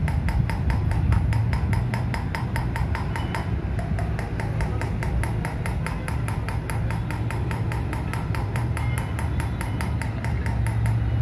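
A fast, even run of sharp metallic knocks, many a second without a break, over a steady low hum: metal being worked in an automobile repair workshop.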